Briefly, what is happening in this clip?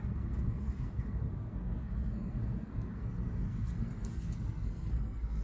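Car engine and road noise heard from inside the moving vehicle's cabin: a steady low rumble.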